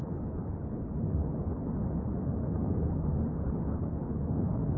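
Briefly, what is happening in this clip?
Cumbre Vieja volcano erupting: the vent and lava fountain give a continuous deep, rumbling roar.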